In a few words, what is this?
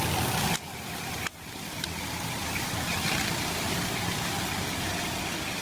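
go-kart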